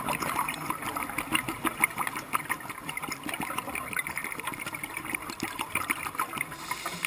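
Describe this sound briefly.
Underwater sound of a scuba diver's exhaled bubbles gurgling and crackling past the camera housing.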